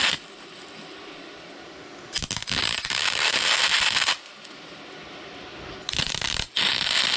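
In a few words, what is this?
welder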